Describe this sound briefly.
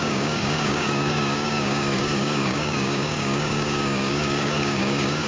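Small 5 hp engine of a CY80 foldable mini tiller running steadily under load as its eight rotary tine blades till soil, its speed wavering slightly as the tines dig in.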